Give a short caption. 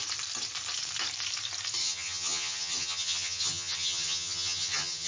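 Chopped garlic sizzling in hot oil in a wok, stirred with a metal ladle that clinks and scrapes against the pan now and then.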